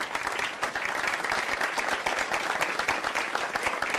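A crowd applauding, with many hands clapping together.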